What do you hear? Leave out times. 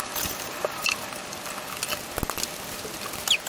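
Knife and fork clicking and scraping against a ceramic plate while someone eats salad, with soft chewing sounds; small irregular clicks, some close together.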